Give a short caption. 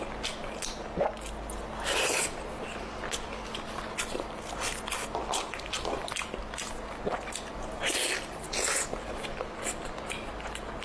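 Close-miked eating sounds of someone biting, tearing and chewing sauce-glazed lamb ribs, with irregular sharp wet mouth clicks.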